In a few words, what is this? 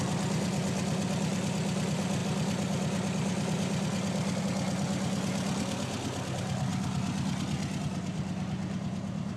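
van engine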